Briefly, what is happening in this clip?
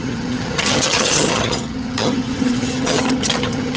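Peterbilt rollback tow truck running with a steady hum, while chains rattle and metal clanks against the steel diamond-plate deck.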